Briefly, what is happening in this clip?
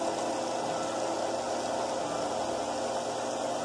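Presto Pizzazz Plus rotating pizza oven running: a steady hum as its tray turns the pizza under the lit heating element, with a few faint ticks.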